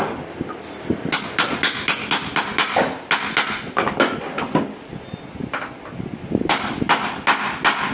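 Hammer striking a propeller-shaft universal joint set on a wooden block: two runs of quick metal blows, about three a second, with a short pause between them and a brief metallic ringing near the end.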